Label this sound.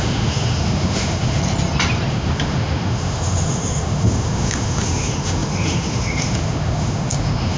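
room ambience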